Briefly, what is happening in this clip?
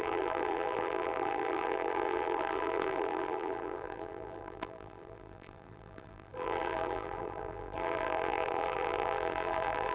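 Train horn sounding in four steady blasts, long, long, short, long, the pattern of a railroad grade-crossing signal.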